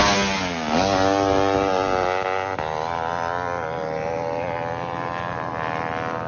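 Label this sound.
motorcycle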